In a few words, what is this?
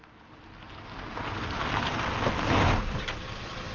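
vehicle engine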